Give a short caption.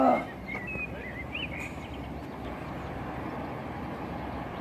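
Tennis rally.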